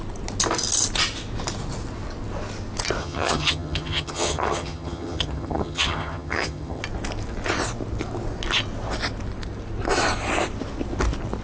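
A person biting into and chewing a soft cream cake close to the microphone, heard as a scatter of short, separate mouth sounds.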